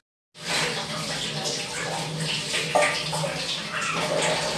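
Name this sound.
water tap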